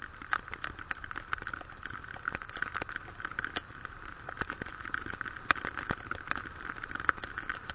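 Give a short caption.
Steady rain, with many sharp drop ticks close to the microphone over an even hiss.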